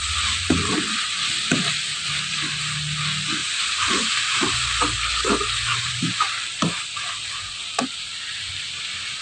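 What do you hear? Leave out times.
Spinach frying in oil and masala in a steel pan, sizzling steadily while a spatula stirs it, scraping and clicking against the pan.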